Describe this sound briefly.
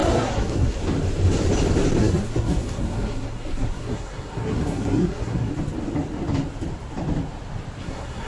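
Steady low rumble of a moving tram heard from inside the car.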